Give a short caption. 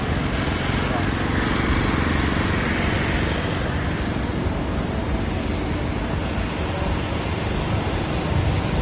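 Steady city street noise: a continuous hum of traffic and engines with a low rumble.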